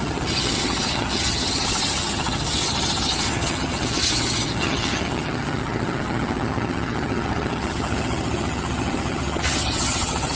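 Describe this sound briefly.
A homemade table-mounted circular sawmill ripping a trembesi (rain tree) log.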